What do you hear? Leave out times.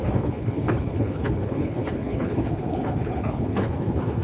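Steady low rumbling noise in an underground MRT station.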